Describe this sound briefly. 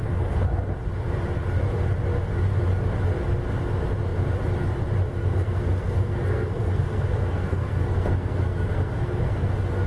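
Amtrak passenger train running steadily, heard from inside the rear car.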